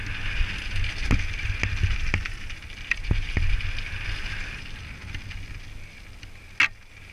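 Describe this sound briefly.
A Specialized Stumpjumper mountain bike descending a gravel trail: tyres running over the loose surface, with wind rush on the bike-mounted microphone and frequent clicks and rattles as the bike hits bumps.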